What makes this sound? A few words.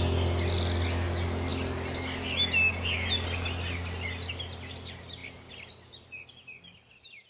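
background soundtrack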